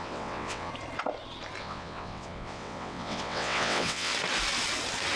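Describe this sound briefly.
Car tyre rolling over and crushing small objects one after another.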